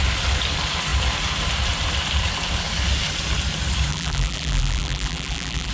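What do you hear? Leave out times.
Water poured from a bowl into a hot pan of curry, hissing and sizzling steadily.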